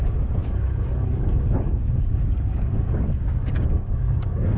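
Steady low rumble of a boat's engine running, with wind buffeting the microphone.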